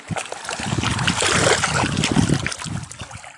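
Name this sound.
water splash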